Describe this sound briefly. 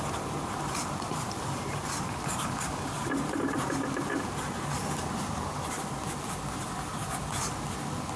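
Broad (B) nib of a Kaweco Sport fountain pen faintly scratching on Fabriano Ecoqua paper, in several short spells of writing with pauses between them.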